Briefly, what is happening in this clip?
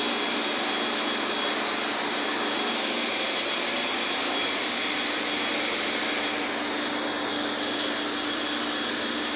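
Loud, steady machinery noise in a ship's engine room, with a constant low hum and a thin high whine running through it.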